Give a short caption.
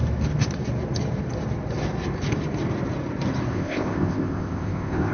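A towel wet with denatured alcohol wiping and rubbing across a glass door pane. It is faint, with scattered light irregular taps over a low steady hum.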